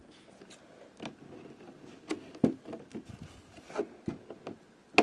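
Hands working the tape seal off the top of a cardboard and clear-plastic figure box: scattered soft rubs and small clicks, with one sharper click near the end.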